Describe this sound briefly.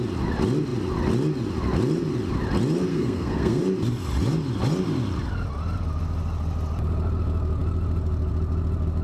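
A Honda Valkyrie's carburetted flat-six engine is being revved up and down over and over with the throttle, so it keeps running while its six carburettor float chambers refill after winter storage with the fuel tap closed.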